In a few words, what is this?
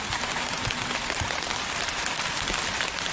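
rain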